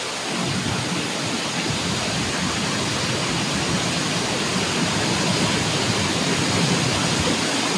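Steady rushing of water: a shallow stream running fast over stones, with a waterfall close ahead.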